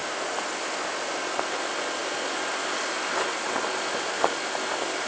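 Steady rush of wind and road noise on a motorcycle's camera microphone at expressway speed, with a couple of faint ticks.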